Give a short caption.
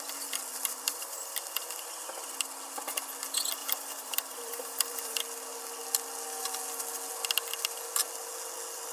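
Eggplant and ground meat in oyster sauce sizzling in a stainless steel pot as it is stirred with a metal spoon: a steady hiss full of small crackles and pops, with scattered clicks of the spoon against the pot. A faint steady hum runs underneath.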